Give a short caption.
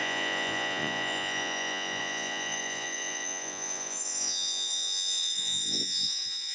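Toronto Rocket subway train braking to a stop at the platform.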